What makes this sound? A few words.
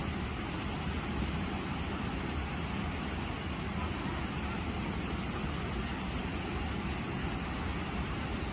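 waterfall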